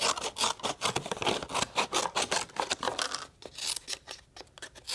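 Scissors snipping through stiff rawhide folded in half, a quick run of short crisp cuts, several a second, with a brief lull about three and a half seconds in.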